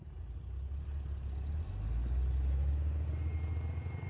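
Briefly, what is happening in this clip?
Diesel engine of a Mitsubishi cargo truck working up a steep incline.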